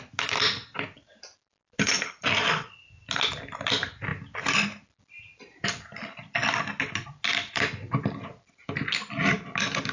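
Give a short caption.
Plastic Lego bricks clicking and clattering as they are handled and pressed together on a wooden table, in irregular runs of small sharp clicks.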